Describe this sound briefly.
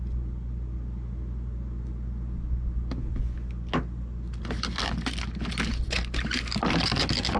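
Stiff clear plastic blister packaging being handled and pried open, crackling and clicking.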